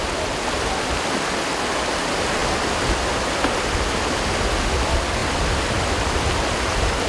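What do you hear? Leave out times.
Rushing floodwater.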